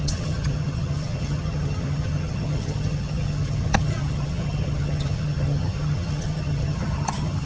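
Steady low motor hum with a few short clicks, the sharpest about halfway through.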